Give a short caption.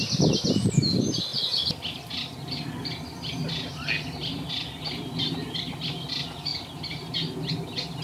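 Several songbirds singing and chirping at once.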